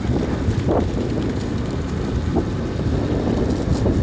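Wind rushing over the microphone above a steady low rumble, as from a moving vehicle.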